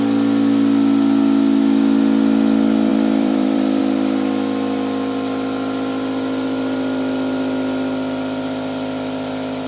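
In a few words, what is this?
air compressor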